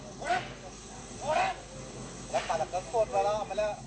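People's voices: two short calls, then quick chatter near the end, over a steady high hiss.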